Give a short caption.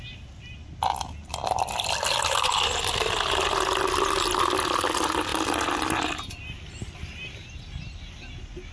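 Coffee being poured into a stainless steel cup.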